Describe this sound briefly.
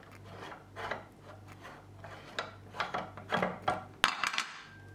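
Metal parts of a hand meat grinder being taken apart: a run of short scraping and rubbing strokes as the threaded end ring is unscrewed and the cutting plate and knife are worked loose through the cream-cake mush.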